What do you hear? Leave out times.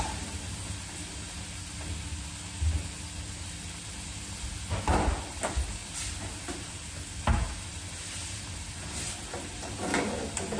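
Kitchen tap water running into a steel sink while salad leaves are rinsed, with scattered knocks and clatter of bowls and utensils. Under it is the steady hiss of a potato galette frying in olive oil in a pan.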